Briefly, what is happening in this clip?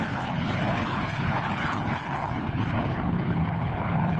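Jet engine of an F-16D Fighting Falcon at takeoff power: a loud, steady rush of jet noise as the fighter rolls down the runway, lifts off and pulls up into a steep climb.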